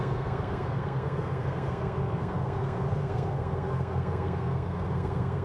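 Steady in-car road noise of a small car cruising at motorway speed: a low engine drone with tyre and wind rumble.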